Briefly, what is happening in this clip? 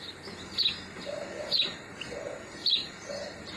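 Small garden songbirds calling.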